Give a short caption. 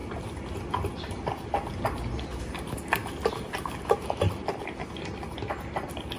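A small dog eating dog food from a stainless steel bowl: wet chewing and lapping, with many small, irregular clicks.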